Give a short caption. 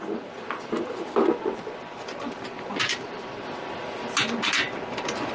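Sharp metal clicks and clinks of a quarter-inch bolt being handled and fitted through a hole in angle aluminum.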